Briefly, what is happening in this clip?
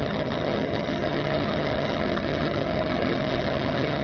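Onboard sound of a junior sprint car racing on a dirt track: its engine running hard and loud under a steady rush of noise.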